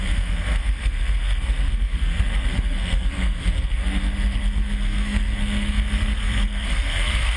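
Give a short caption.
Toyota RAV4's turbocharged 3S-GTE four-cylinder engine pulling at speed, its note holding steady and stepping in pitch several times with throttle and gear changes. Under it runs a heavy low rumble of wind on the microphone.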